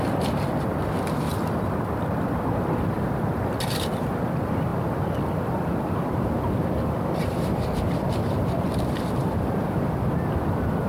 R. da Praia, Vila Nova de Gaia, Portugal - Apanha de bivalves na Foz do Douro
Apanha de bivalves na Foz do Douro Mapa Sonoro do Rio Douro Digging for bivalves in Douros estuary. Douro River Sound Map